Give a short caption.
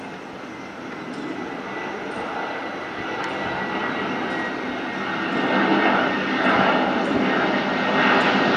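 The two CFM56 turbofan engines of an Airbus A319 jet airliner on approach, passing low overhead with its gear down.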